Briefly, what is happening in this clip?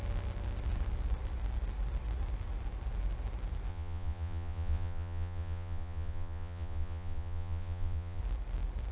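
Car driving at road speed.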